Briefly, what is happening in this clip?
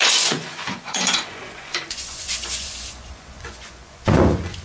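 Metal parts clink and knock on a wooden workbench, with a few stretches of hissing aerosol spray.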